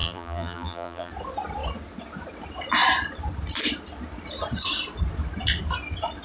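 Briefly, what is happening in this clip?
Close-up mouth sounds of someone chewing a mouthful of rice eaten by hand, with irregular wet smacks and clicks.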